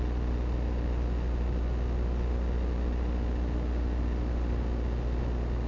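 Steady electrical hum and hiss with no other sound: mains hum and background noise of the recording.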